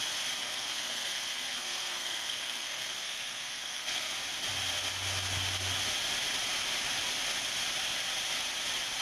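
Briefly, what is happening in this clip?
Crushed gravel pouring out of a raised tri-axle dump truck box in a steady hiss, with the truck's diesel engine running.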